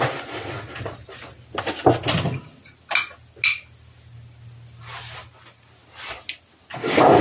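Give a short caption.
Objects being handled on a kitchen counter: scattered knocks, clicks and short bursts of rustling.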